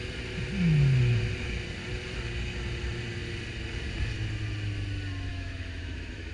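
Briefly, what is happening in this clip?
Suzuki GSX-R750's inline-four engine pulling away from a stop, rising in pitch as it accelerates.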